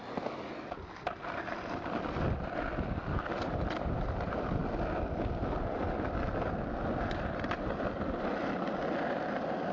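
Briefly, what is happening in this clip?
Skateboard wheels rolling on hard pavement, broken by several sharp clacks of the board being popped and landing on the ground during tricks.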